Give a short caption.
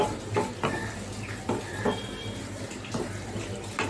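Wooden spatula stirring and mashing thick taro-leaf and prawn paste in a metal kadai, scraping and knocking irregularly against the pan, over the low sizzle of the food frying on a low flame.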